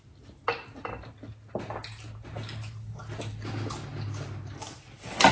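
Close-miked wet eating sounds: lips smacking and fingers being sucked clean of seafood-boil sauce, with small clicks throughout. A low steady hum runs under the middle, and there is a louder rustle near the end as a paper towel is grabbed.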